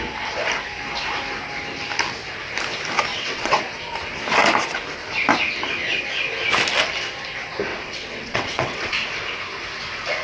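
Hands handling a phone's cardboard retail box and its inserts: scattered taps, scrapes and rustles of cardboard and paper, the loudest knock about four and a half seconds in.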